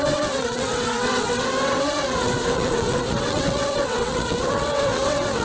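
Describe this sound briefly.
MJX Bugs 2W quadcopter's brushless motors and propellers buzzing, heard close from the camera mounted on the drone. The pitch wavers up and down continuously as the throttle changes.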